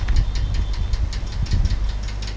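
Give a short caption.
A sharp click.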